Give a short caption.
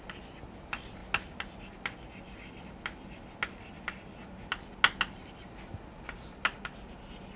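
Chalk writing on a blackboard: irregular sharp taps and short scratches of the chalk stick on the board as a line of text is written.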